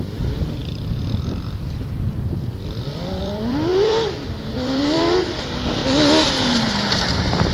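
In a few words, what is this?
kart engine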